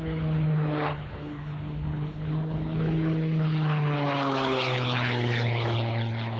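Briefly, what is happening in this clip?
Zivko Edge 540T aerobatic plane's six-cylinder Lycoming piston engine and propeller during a display, its pitch shifting up and down as power and airspeed change through the manoeuvres.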